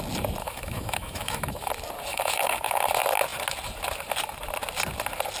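Irregular knocks, rattles and scuffs from a camera strapped to a dog's harness as the dog moves about on a dirt trail, with a louder rubbing rush about two seconds in.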